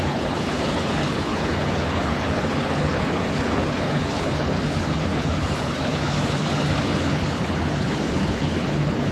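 Wind buffeting the microphone over the rush of turbulent tidal-current water, with a steady low drone from the boat underneath.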